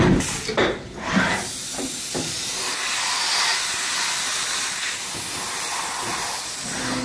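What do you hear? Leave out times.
Compressed air hissing steadily out of a blow nozzle, clearing aluminium chips and coolant off a freshly milled connecting rod in the vise.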